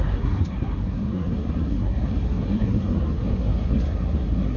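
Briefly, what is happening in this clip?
Jet airliner's engines at takeoff thrust, heard from inside the cabin: a loud, steady low rumble and drone with a few faint clicks.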